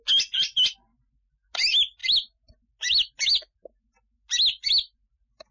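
Female green leafbird (cucak hijau) calling, the lure call used to draw in leafbirds. It gives sharp, arching chirps in quick clusters of two to four, a new cluster about every second and a half, with a harsher buzzy burst near the end.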